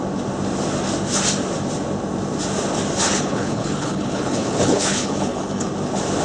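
Nunchaku swishing through the air in a slow, even rhythm as it is passed around the neck, four short swishes about two seconds apart.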